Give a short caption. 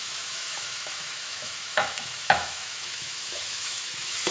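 Chopped onions and tomatoes sizzling in hot oil in a steel kadai as a steel spatula stirs them.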